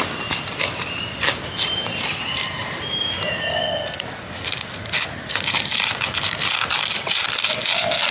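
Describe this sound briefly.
Long-tailed macaque chewing crunchy fried snack sticks.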